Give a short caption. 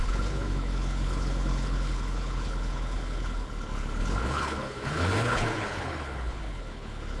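Car exhausts idling and being revved, one car after another.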